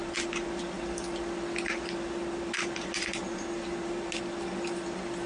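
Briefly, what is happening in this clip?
Scattered light clicks and metallic clatter of hand tools and small parts being handled on an opened stereo receiver's metal chassis.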